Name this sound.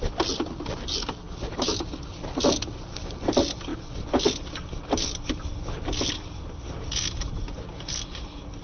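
wrench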